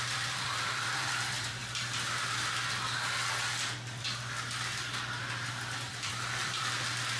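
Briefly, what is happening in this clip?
Vintage Tyco HO-scale slot cars running flat out around a plastic track, their small electric motors whining and their pickups buzzing along the rails.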